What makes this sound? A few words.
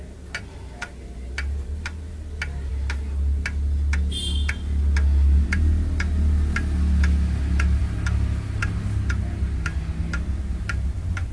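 pendulum clock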